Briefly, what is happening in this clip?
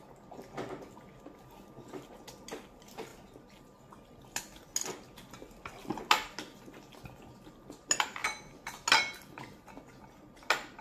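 Tableware clinking during a meal: utensils tapping and scraping against bowls and plates in irregular light clinks, a few of them louder.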